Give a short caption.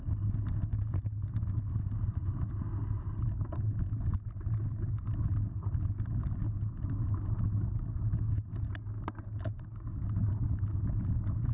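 Mountain bike ridden over a rough dirt trail, heard from a camera mounted on the bike: a loud steady rumble with many quick clicks and rattles as the bike jolts over the ground.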